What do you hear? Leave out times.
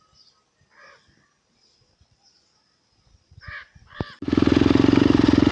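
A faint high steady insect tone with a few light ticks.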